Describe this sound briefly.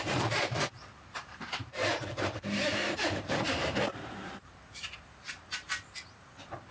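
Corded electric drill driving screws to mount a woofer in a speaker cabinet, the motor whirring in short runs with grinding and clicks as each screw seats.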